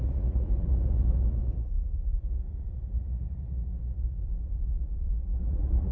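Low, steady road rumble of a vehicle driving along a city street. About two seconds in, the higher hiss thins out and mostly the deep rumble remains.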